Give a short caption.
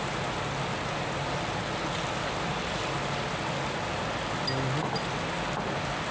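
Kimchi, bean sprouts and meat sizzling steadily on a hot tabletop barbecue griddle over a portable gas burner. A few sharp clinks of metal tongs come through.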